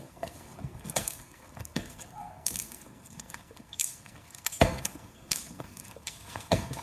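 Flint and steel struck in sharp, irregular scraping strikes, about a second or so apart, throwing sparks onto char cloth to light a tinder bundle.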